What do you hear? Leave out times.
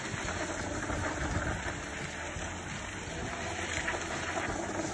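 Skis hissing and scraping over packed snow at speed, with wind rushing over the microphone.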